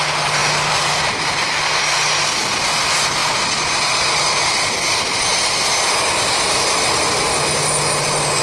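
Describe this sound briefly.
Airbus A319's jet engines running at taxi power as the airliner rolls by: a steady rush with a high whine held on several steady tones.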